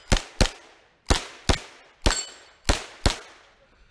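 Norinco 320 Uzi-clone semi-automatic carbine fired in quick pairs: seven sharp shots, each pair about a third of a second apart with slightly longer gaps between pairs.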